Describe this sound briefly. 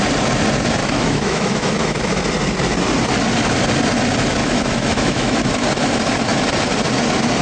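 Car driving at speed, heard from inside the cabin: a steady rumble of road, engine and wind noise.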